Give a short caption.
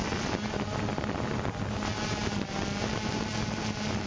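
DJI Phantom 2 quadcopter's motors and propellers humming steadily in flight, with wind buffeting the on-board camera's microphone.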